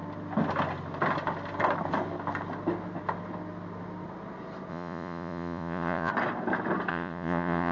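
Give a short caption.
Case backhoe loader's diesel engine running steadily, with three spells of rocks and gravel clattering and crunching as its bucket digs stones and dumps them into a tractor trailer.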